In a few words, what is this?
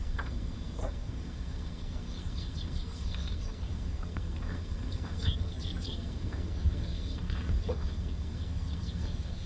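bird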